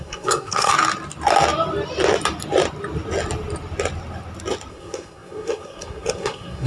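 Close-up chewing of a crunchy chunk of half-roasted, smoked nakumatt clay: a run of crisp crackles, loudest in the first three seconds, then fainter and sparser.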